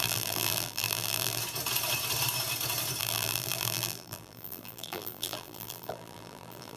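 Electric chain hoist motor running steadily for about four and a half seconds, with a brief break just over half a second in, as it lifts the engine out of the engine bay. A few light metallic clinks and knocks follow.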